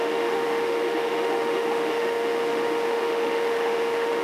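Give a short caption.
Steady road and engine noise inside a moving car's cabin.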